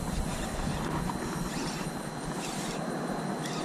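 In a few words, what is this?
handling noise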